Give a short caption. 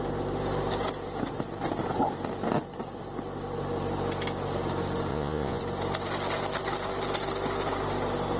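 John Deere 17D mini excavator's diesel engine running steadily while its bucket churns wet concrete in a wooden bin, with a few knocks from the bucket and mix.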